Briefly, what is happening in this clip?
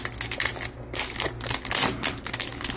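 A 2021 Bowman baseball card pack's wrapper being torn open and crinkled by hand.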